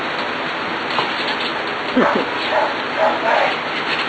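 Pembroke Welsh Corgi puppies, about seven weeks old, yelping: a loud falling yelp a little past two seconds in, then a few short high yips.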